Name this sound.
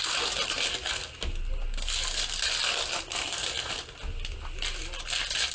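card pack wrapper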